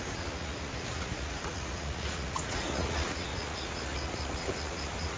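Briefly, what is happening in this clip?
Insects chirping in a steady, evenly spaced pulse over a faint outdoor hiss.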